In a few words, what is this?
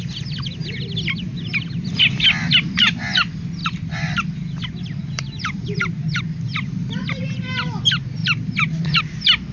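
francolin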